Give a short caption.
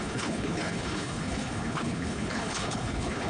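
Metal palette knife clicking and scraping as oil and cold wax paint is worked onto a textured cradled panel.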